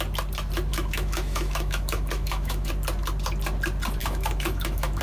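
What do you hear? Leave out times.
A fork whisking yogurt in a small plastic bowl.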